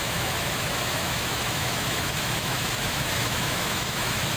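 Many go-kart engines running together as the pack laps the ice, blended into a loud, steady wash of noise with no single engine standing out.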